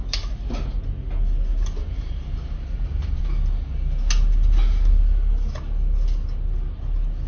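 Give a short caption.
Steady low rumble with scattered light clicks and taps of small tools being handled on a workbench.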